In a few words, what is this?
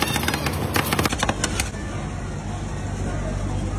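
spatula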